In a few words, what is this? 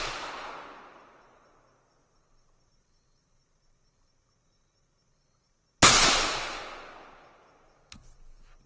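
rifle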